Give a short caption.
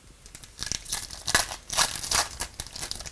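A trading card pack's plastic wrapper being torn open and crinkled.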